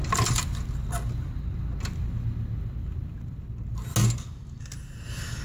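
Small hand tools, a soldering iron and a pick, clicking and tapping against a circuit board during component removal: a quick cluster of clicks early, a couple of light single taps, and one louder sharp knock about three and a half seconds in, over a low steady hum.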